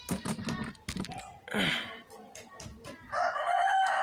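A rooster crowing once, a long call starting about three seconds in, after a few light clicks and knocks.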